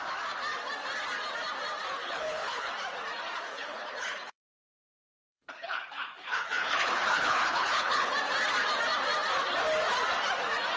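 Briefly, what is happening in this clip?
People laughing and chuckling in a short clip that repeats.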